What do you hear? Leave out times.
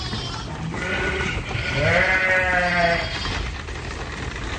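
Sheep and lambs bleating, about eight separate calls spread through the time, over a steady low hum.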